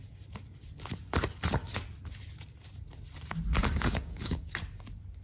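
A tarot deck being shuffled by hand: cards clicking and slapping against each other in a string of sharp, irregular clicks, thickest a little past the middle.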